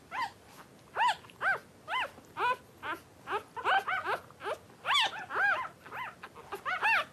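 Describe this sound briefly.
Newborn Cavalier King Charles spaniel puppy crying.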